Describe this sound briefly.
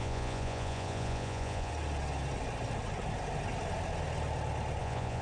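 Porsche 914's air-cooled 2.0-litre flat-four engine running at low town speeds.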